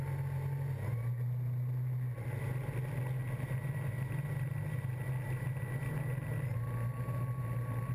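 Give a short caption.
Wakesurf boat's engine running steadily under way, a constant low drone over the rush of the churning wake.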